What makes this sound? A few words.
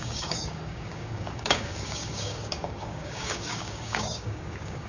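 ladle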